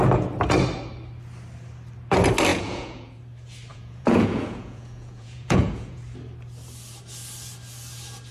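Rusty old Wetzler bar clamps set down one after another on a workbench: six sharp metal knocks, partly in pairs, each with a short ringing tail. Near the end comes a faint, even rubbing as a gloved hand wipes a clamp's rusty bar.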